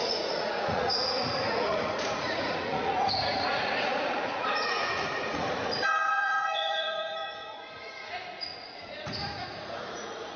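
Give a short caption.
Basketball being dribbled on a hardwood gym floor, with short high sneaker squeaks and voices echoing in the hall.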